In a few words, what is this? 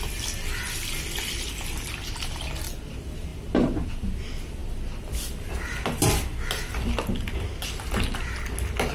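pouring liquid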